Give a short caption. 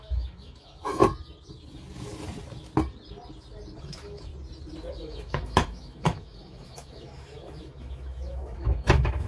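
A metal ladle clinking and knocking against a stainless steel cooking pot as soup is dished out, with the pot's lid set down with a clank. There are several separate sharp knocks.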